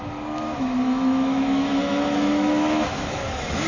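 Honda Civic rally car's engine at high revs, coming closer. Early on the pitch drops quickly as it shifts up, then the revs climb steadily. About three seconds in it suddenly lifts off the throttle, and it gets back on the power near the end.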